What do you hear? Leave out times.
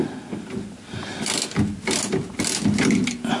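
A socket ratchet clicking in irregular runs as a nut on a rear shock absorber mount is worked loose, with the odd sharper clack of the tool.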